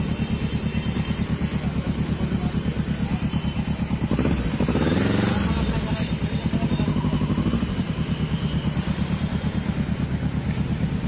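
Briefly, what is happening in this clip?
Kawasaki Ninja 650R's parallel-twin engine idling with steady, even firing pulses, rising and falling in pitch briefly a couple of times.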